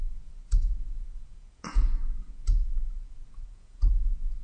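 Isolated keystrokes on a computer keyboard: about five separate sharp key clicks, spaced roughly a second apart.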